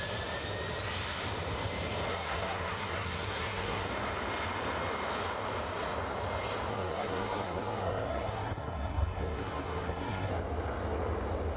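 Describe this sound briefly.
Boeing 767-400's twin jet engines spooling up for takeoff.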